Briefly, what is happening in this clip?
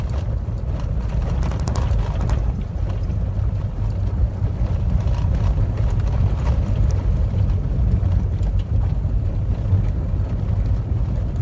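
A car driving on an unpaved gravel road, heard from inside the cabin: a steady low rumble of tyres and road noise.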